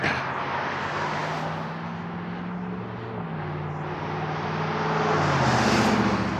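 Engine of a passing motor vehicle: a steady hum whose pitch steps a couple of times, swelling to its loudest about five and a half seconds in and then fading.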